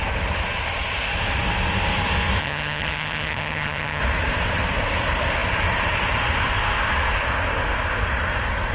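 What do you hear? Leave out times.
KLM Boeing 777-300ER's twin GE90 turbofans powering up for takeoff.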